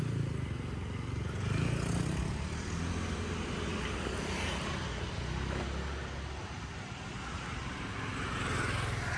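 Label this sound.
motorbike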